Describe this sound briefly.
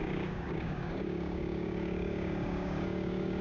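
Motorcycle engine running at cruising speed, heard from the rider's seat over steady road and wind noise; its pitch steps up slightly a couple of times.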